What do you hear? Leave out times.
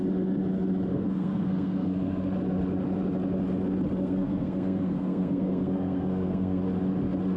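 Yamaha WaveRunner personal watercraft engine running steadily under way, with water spray hissing around the hull.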